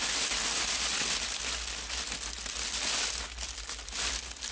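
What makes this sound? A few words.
plastic bag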